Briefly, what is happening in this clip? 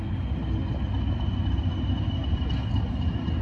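Diesel locomotive engine running with a steady low rumble and a thin high whine.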